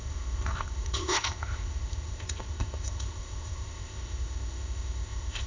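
Power cord being handled and its plug pushed into the socket to power up the radio: a brief rustling scrape about a second in, then a few faint clicks, over a low steady hum. A faint steady high whine begins just after the scrape.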